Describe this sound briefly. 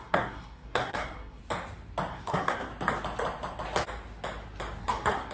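Table tennis ball clicking sharply again and again as it is served, struck by the paddle and bounces on the tabletop: a backspin serve and a topspin serve.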